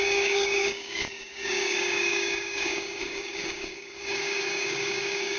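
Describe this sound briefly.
Small metal lathe running while a drill fed from the tailstock chuck bores down the centre of a cast inlet manifold.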